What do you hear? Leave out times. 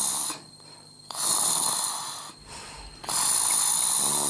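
A man snoring in his sleep, about five snores with short pauses between them, the later ones drawn out longer.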